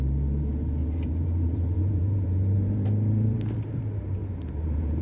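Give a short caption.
Car engine and road rumble heard from the moving car.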